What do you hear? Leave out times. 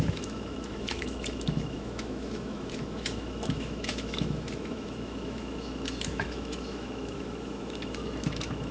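Wet squishing with scattered clicks and taps as hands press marinated whole tilapia and sliced peppers and onions into a foil-lined baking pan, over a steady low background hum.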